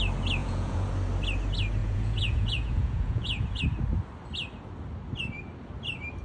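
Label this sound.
mockingbird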